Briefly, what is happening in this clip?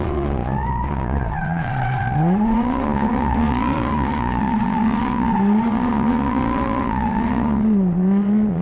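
Nissan 350Z's V6 engine revving up and dropping back over and over while drifting, with the rear tires squealing in a steady high note through the long slides.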